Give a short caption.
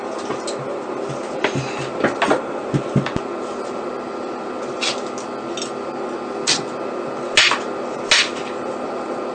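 Kitchen knife knocking on a wooden board as fruit is sliced.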